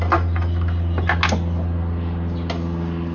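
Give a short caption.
Birds chirping.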